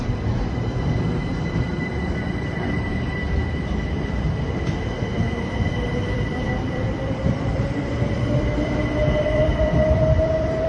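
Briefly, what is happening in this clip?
Eight-car Class 377 Electrostar electric multiple unit pulling out and accelerating past the platform.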